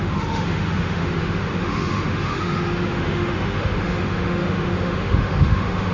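RA1 railbus's diesel engine idling at a standstill, a steady low hum with a few steady tones. Faint voices carry over it, and a few low thumps come about five seconds in.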